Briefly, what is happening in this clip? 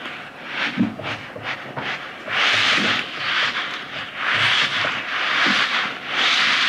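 Soft sand-filled duck squeeze toys from Daiso being squeezed and kneaded in both hands, giving a run of rustling, squishing surges that swell and fade with each squeeze.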